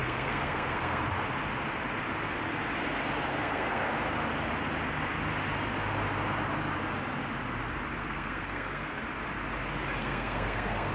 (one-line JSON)
{"title": "Rue Gallait, Schaerbeek, Belgique - Street ambience", "date": "2022-02-23 13:30:00", "description": "Cars, trams and distant conversations.\nTech Note : Ambeo Smart Headset binaural → iPhone, listen with headphones.", "latitude": "50.87", "longitude": "4.37", "altitude": "28", "timezone": "Europe/Brussels"}